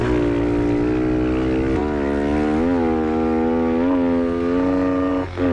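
Kawasaki KLX110 pit bike's small single-cylinder four-stroke engine held at steady high revs under full throttle, with brief dips about three and four seconds in, then the revs fall away about five and a half seconds in.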